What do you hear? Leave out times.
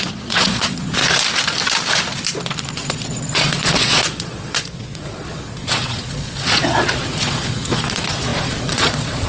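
Dry grass, leaves and sticks rustling, crunching and snapping in irregular sharp crackles as they are pulled up by hand and pushed into a smoking pile to build a fire.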